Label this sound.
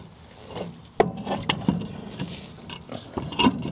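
car wheel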